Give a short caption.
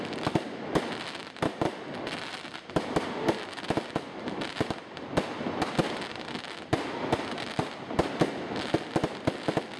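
Aerial fireworks display: a dense, continuous barrage of shell bursts.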